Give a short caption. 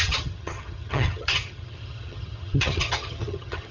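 Irregular light clicks and taps from a craps stick and chips being handled on a felt craps table.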